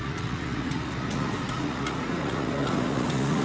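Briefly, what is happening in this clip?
A motor vehicle's engine running, its pitch stepping up and down, with many sharp clicks and rattles over it.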